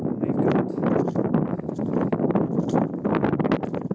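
Wind buffeting a phone's microphone, loud and gusty, with rough rumbling from the phone being moved about.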